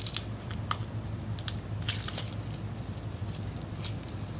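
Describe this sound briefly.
Sticky orange slime being squeezed and pulled apart in the hands, giving irregular wet clicks and pops.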